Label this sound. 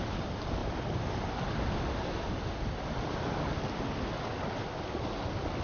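sea waves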